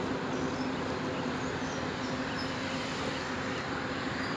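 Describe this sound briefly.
Outdoor ambience.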